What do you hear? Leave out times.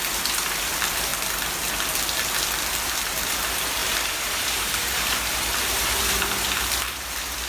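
Heavy rain pouring steadily on a road, an even hiss.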